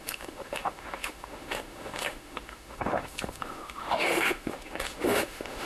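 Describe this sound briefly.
Close-miked eating sounds: a person biting into and chewing fried food soaked in chili sauce, with many small wet mouth clicks and several louder bites and mouthfuls at irregular intervals.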